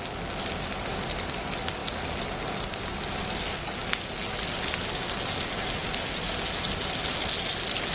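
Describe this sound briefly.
Pork belly and aged kimchi sizzling on a hot griddle plate: a steady frying crackle of rendering fat, with an occasional light click.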